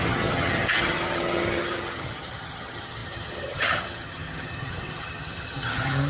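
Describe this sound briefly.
Electric drill motor running in long steady whirs, broken by a few sharp knocks as the inverter is fixed to the wall.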